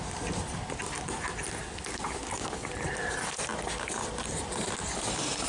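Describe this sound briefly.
Two-week-old beagle puppies suckling at their mother: a soft, irregular run of small clicks and smacks, with the rustle of fur as they push in at the teats.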